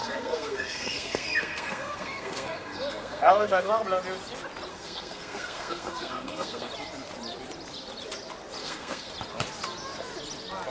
Square Montholon, Rue de Montholon, Paris, France - Paris un 8 mai, une ville sans voiture
H4n + AKG C214